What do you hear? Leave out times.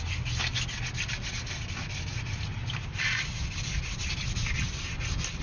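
The face of a Mitsubishi Adventure's 4D56 diesel flywheel scrubbed by hand to clean it before a new clutch disc and pressure plate go on: a continuous irregular rubbing and scuffing of quick back-and-forth strokes.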